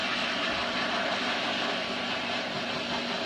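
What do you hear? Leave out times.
Steady whooshing hiss of a pet dryer blowing air, with a low motor hum underneath.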